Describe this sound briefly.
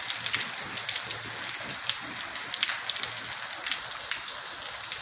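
Steady rain falling.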